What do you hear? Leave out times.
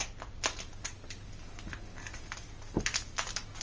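Small plastic zip bag of round diamond-painting drills crinkling and clicking as it is handled.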